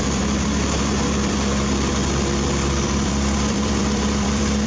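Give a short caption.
Cessna 152's four-cylinder Lycoming engine and propeller running steadily at cruise power, heard from inside the cabin, with a steady rush of air over the airframe.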